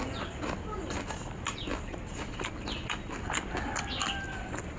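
Mouth sounds of someone eating by hand, chewing a mouthful of rice and boiled mustard greens (lai saag): wet chewing and lip smacks, with sharp clicks every half second or so. Birds chirp faintly in the background.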